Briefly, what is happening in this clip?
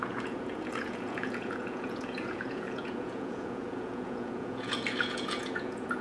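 A shaken martini poured from a metal cocktail shaker into a martini glass: a thin stream of liquid trickling and dripping into the glass.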